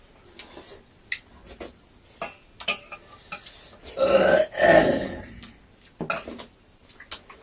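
A loud burp in two swells, lasting about a second and a half halfway through. Small clicks and smacks of eating come before and after it.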